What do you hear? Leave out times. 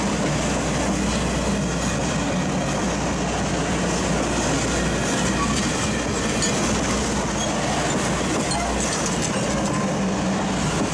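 Passenger coaches rolling past on the rails with a steady rumble and clatter of wheels on track.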